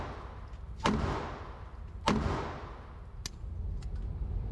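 Beretta 21A .22 LR pistol firing CCI Stinger rounds: three sharp shots about a second apart, the first two trailed by a long echo.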